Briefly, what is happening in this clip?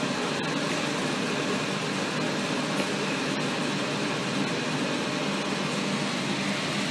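Steady mechanical hum with a hiss over it, even in level throughout and with no distinct sounds standing out.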